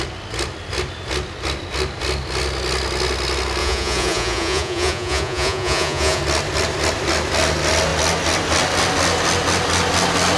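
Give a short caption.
A pulling truck's engine runs hard at full throttle while it drags the weight sled down the track, with a regular pulsing beat.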